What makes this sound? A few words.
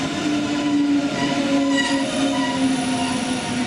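train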